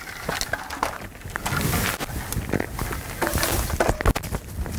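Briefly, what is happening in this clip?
Bicycle rolling along a gravel road, a steady rushing noise.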